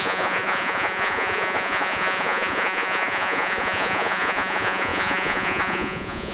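Audience applauding: a dense patter of many hands clapping that starts at once and dies away near the end.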